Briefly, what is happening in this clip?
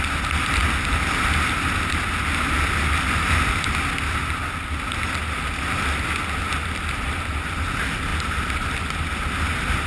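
Steady rush of wind over a GoPro camera's microphone and skis running fast over snow on a downhill descent, with scattered short clicks and knocks.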